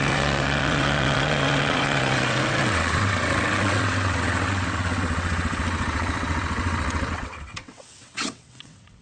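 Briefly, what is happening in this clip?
An ATV engine running, its pitch stepping up and down a few times.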